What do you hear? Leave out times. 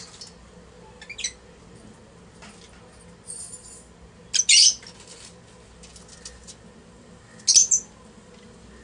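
Lutino Fischer's lovebirds giving short, shrill chirps.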